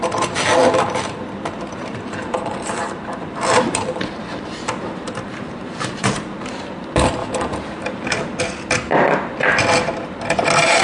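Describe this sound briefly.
Plastic side-release buckles and metal parts of a paracord jig clicking and clattering as they are unclipped, handled and set down: irregular clicks and knocks, a few of them louder.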